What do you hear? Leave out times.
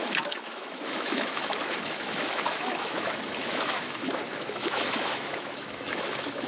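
Split firewood logs knocking and clattering as they are handled and stacked.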